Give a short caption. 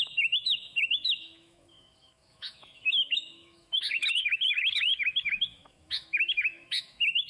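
Sooty-headed bulbul (kutilang) singing in long runs of fast, chattering, quickly rising notes, broken by short pauses.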